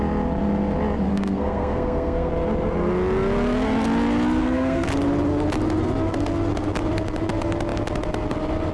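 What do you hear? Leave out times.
Motorcycle engine running at speed, heard from the moving bike over low wind rumble.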